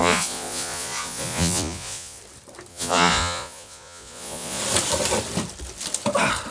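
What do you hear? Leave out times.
A man groaning and breathing hard in pain after a fall, with rustling and scraping as he moves among debris and a fallen door.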